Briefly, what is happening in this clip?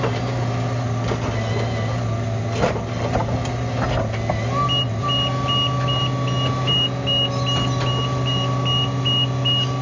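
Engine of a rail-mounted tie-handling crane on a maintenance-of-way work train running steadily.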